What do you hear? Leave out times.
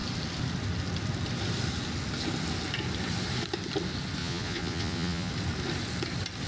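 Garlic and cherry tomatoes sizzling steadily in hot oil in a metal pot, with a spatula scraping and clicking against the pot as they are stirred.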